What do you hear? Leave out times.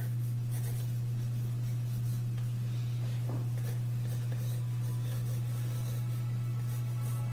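Pencil scratching on paper in irregular sketching strokes, faint, over a steady low hum.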